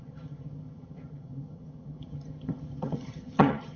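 A 12x12 stretched canvas set down flat on a table: a couple of light taps, then one sharp knock near the end.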